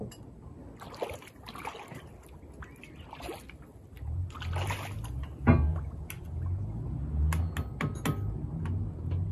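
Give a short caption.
Shallow river water splashing and sloshing in scattered bursts.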